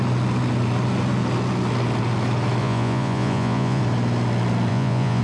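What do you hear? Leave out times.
Allis-Chalmers farm tractor's diesel engine running hard at a steady, unchanging pitch while it drags a weight-transfer sled in a farm stock tractor pull, held at stock engine speed under heavy load.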